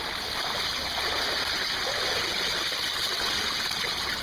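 Steady splashing and churning of water from a swimmer doing front crawl.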